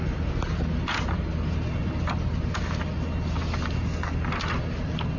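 Large sheets of blueprint paper rustling and crinkling as they are turned and handled, several short crinkles with the loudest about a second in, over a steady low hum.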